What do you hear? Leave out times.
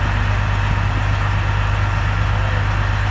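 Semi-truck's diesel engine idling steadily, a constant low drone.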